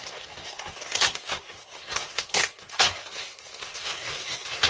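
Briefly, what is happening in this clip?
Clear plastic wrapper crinkling and rustling as bagged plastic model-kit sprues are handled and lifted, with irregular sharp crackles.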